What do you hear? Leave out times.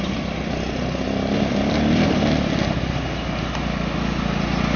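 Yerf-Dog off-road go-kart's small single-cylinder engine running as the kart is driven.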